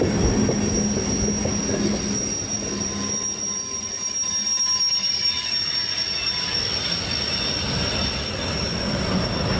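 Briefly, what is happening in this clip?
Freight cars rolling past on a sharp curve, their steel wheel flanges squealing against the rail in long high-pitched squeals over the rumble of the wheels.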